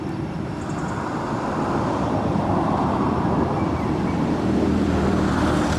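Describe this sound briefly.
Road traffic.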